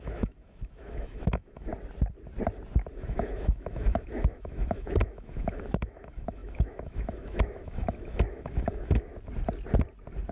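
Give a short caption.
Water splashing and sloshing heard through a submerged camera as a dog swims.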